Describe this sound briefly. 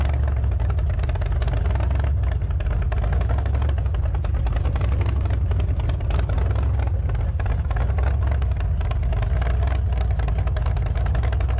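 Supercharged big-block Mopar V8 of an 800 hp drag car running loud and steady while the car rolls slowly, with no big revs.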